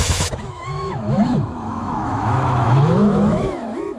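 A sudden burst of loud hiss for about the first half-second, then a small go-kart engine revving, its pitch rising and falling again and again.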